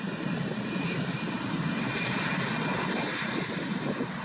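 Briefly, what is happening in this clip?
Steady jet engine noise from airliners on the runway: a Boeing 777-200ER's Rolls-Royce Trent 892 turbofans, joined by a nearer taxiing airliner passing in front.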